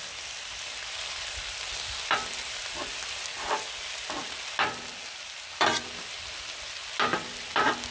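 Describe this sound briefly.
Ground meat and chopped vegetables sizzling steadily on a Blackstone steel griddle plate. About a dozen sharp clacks and scrapes come at uneven intervals as a metal spatula chops and pushes the meat on the steel.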